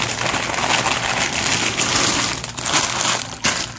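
Packaging crinkling and rustling continuously as hair bundles are handled and pulled out of it.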